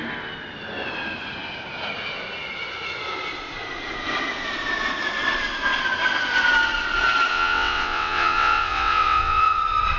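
Lockheed C-5 Galaxy's four turbofan engines at power on a low pass, accelerating: a high whine that falls steadily in pitch as the aircraft passes and banks away, growing louder in the second half with a deepening rumble near the end.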